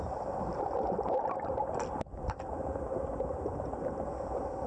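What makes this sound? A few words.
water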